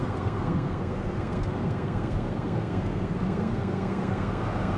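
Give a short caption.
A 2005 Corvette C6's 6.0-litre LS2 V8 pulling hard at speed, heard from inside the cabin.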